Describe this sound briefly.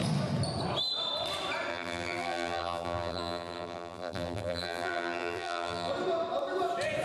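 Sounds of a basketball game in a large gym: a basketball bouncing on the hardwood court, with indistinct voices of players and spectators calling out throughout.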